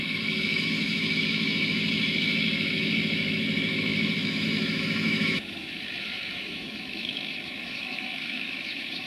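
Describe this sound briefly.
Belarus MTZ 892.2 tractor's four-cylinder diesel engine running steadily under plowing load.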